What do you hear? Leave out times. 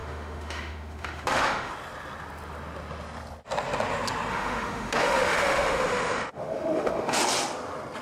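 Skateboard wheels rolling on concrete and asphalt, broken by sharp clacks of the tail popping and the board landing. The sound cuts off and changes abruptly several times, in short segments.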